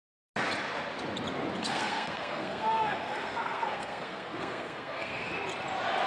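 Basketball being played on an indoor court: a ball bouncing and shoes squeaking on the hardwood over the murmur of an arena crowd.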